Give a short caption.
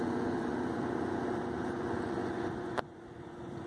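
ACA Allertor 125 outdoor warning siren winding down, its steady wail slowly falling in pitch.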